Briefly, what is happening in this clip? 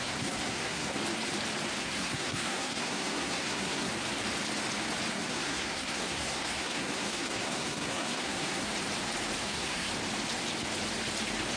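Steady rain falling and pattering on surfaces.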